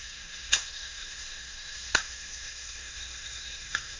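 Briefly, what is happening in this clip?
Olympus OM-1's cloth focal-plane shutter and wind lever worked again and again with the camera back open, a test that the overhauled shutter is working properly.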